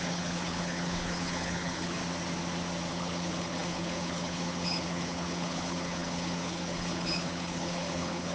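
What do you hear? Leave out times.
Triple-wavelength diode laser hair removal machine running with a steady hum from its cooling, and short high beeps, singly and in quick runs of two or three, as its touchscreen is tapped.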